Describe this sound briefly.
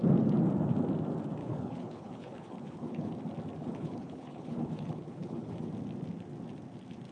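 Thunderstorm: rain falling steadily throughout.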